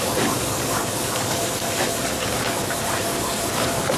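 Blackboard eraser rubbing back and forth across a chalkboard: a steady scrubbing hiss with faint scattered taps.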